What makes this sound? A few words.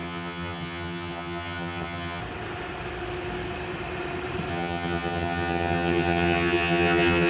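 passenger train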